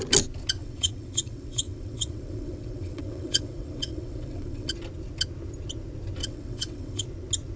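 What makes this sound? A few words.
kestrel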